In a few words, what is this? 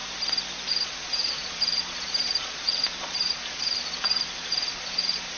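cricket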